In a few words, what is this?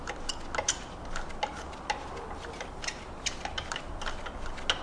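ratchet wrench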